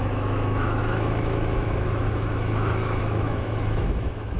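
2008 Yamaha Grizzly 450 ATV's single-cylinder four-stroke engine running steadily with an even, low hum.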